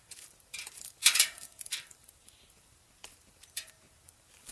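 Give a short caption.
Blue jay picking at seed on a wooden platform feeder: irregular sharp taps and clicks of its bill on the tray.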